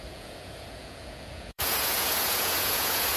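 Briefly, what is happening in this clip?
Heavy rain falling steadily as a dense hiss, in several short clips joined by abrupt cuts.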